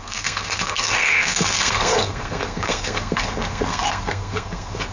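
A crisp crunch as a pan-grilled, soy-glazed fried tofu pouch (aburaage), its surface dried hard, is bitten into, followed by crackly chewing close to the microphone.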